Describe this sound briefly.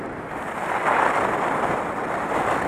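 Wind rushing over the microphone of a head-mounted camera while skiing downhill, mixed with skis scraping over packed snow.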